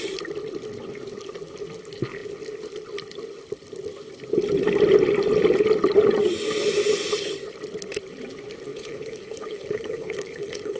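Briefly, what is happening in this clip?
A scuba diver breathing through a regulator, heard underwater.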